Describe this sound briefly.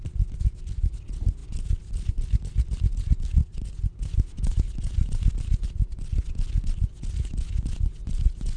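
Hand sounds made right against a microphone: fingers and palms rubbing and fluttering, a continuous crispy, crackly rustle full of fine clicks, with a heavy close-up low end.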